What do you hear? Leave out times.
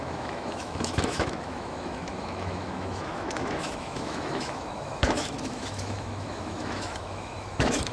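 Mountain bike rolling fast down a dirt trail: steady rolling noise with about five sharp knocks as the bike lands and hits bumps, and no metallic clanking from the Fox 38 fork fitted with an MRP Noken.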